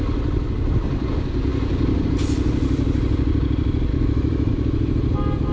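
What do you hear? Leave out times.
Honda X-ADV's parallel-twin engine running steadily on the road, its pitch drifting gently with speed under a steady rush of noise.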